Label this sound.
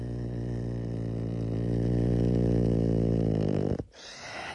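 snore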